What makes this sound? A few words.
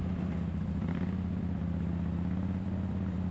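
tractor engine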